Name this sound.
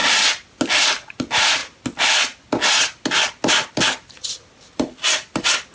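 sanding block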